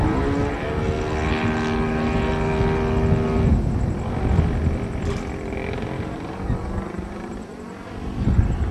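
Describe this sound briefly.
Radio-controlled model Yak's engine and propeller in flight.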